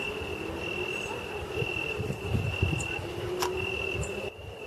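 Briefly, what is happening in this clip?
Crickets trilling, one steady high continuous chirring, with a few faint short rising calls underneath.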